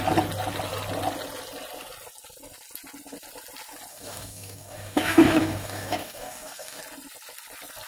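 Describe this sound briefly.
Kitchen handling sounds: several sharp knocks and clatters of a plastic bowl and utensils against the stove and pan, over a steady rushing noise.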